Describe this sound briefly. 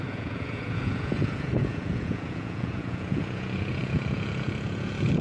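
Distant ATR 72-600 turboprop engines (Pratt & Whitney PW127M) running as a steady low hum at the runway end, with irregular low thumps of wind buffeting the microphone.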